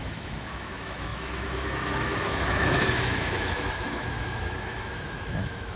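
A road vehicle passing by, its sound swelling to a peak about halfway through and then fading, with a faint steady whine.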